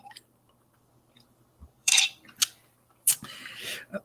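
A person sipping through a metal straw from a metal mug: faint mouth clicks, then short noisy slurps about two seconds in. A sharper click comes near the end as the mug is lowered.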